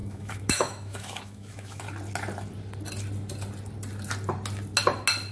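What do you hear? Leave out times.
A metal spoon stirring a thick hung-curd and spice marinade in a glass bowl, clinking and scraping against the glass in irregular strokes. A steady low hum runs underneath.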